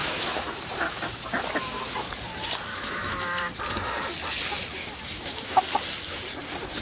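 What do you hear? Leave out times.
Chickens clucking in short repeated notes.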